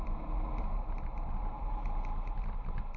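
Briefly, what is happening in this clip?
Steady loud rush of wind over the camera's microphone with tyre noise on asphalt from a bicycle descending a mountain road at speed, with scattered small clicks.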